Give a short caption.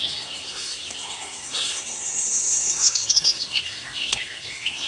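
Birds chirping and singing in repeated phrases of rapid notes that sweep down from high to lower pitch, with stretches of a steady high insect-like buzz between them and a few faint clicks.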